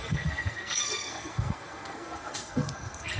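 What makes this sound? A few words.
rowboat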